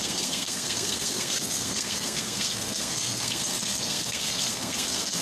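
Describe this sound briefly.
A steady hiss like falling rain.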